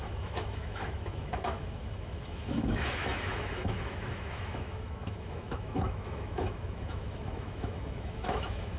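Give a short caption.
Irregular sharp clicks and snaps of the clips of an LED TV panel's thin black plastic front frame being pried loose and lifted off.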